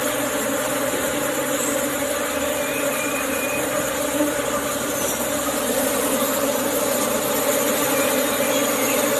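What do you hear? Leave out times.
A mass of honeybees buzzing steadily at close range, a low even hum that holds without break.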